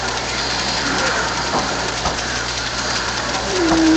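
Steady low electrical hum and hiss from a webcam microphone, with a couple of faint light taps in the middle. Just before the end a person starts humming a low, slightly falling note.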